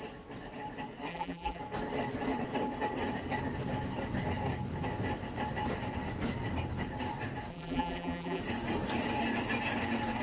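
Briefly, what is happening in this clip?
Narrow-gauge electric railcar running along the rails with a steady rumble of wheels and motor.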